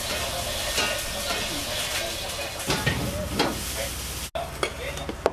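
Fried rice sizzling in a wok, with the cook's ladle scraping and knocking against the pan. About three-quarters of the way through it cuts off suddenly, leaving a quieter stretch with a few light knocks and clinks as a bowl is set on the counter.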